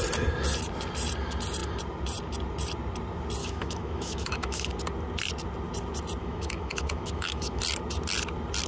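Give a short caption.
Air spitting out of the opened bleed screw on a Volvo Penta MD11C diesel's fuel filter, heard as a run of irregular sharp clicks and crackles. The air keeps coming without stopping, which the owner takes as the sign of air being sucked in further upstream through a broken O-ring or fuel line.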